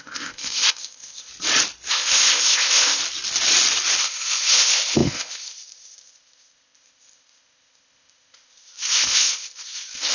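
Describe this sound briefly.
Wood-carving tool cutting into a woodblock at close range. It makes irregular scratchy, crackling strokes as the wood is pared away, with a few sharp clicks.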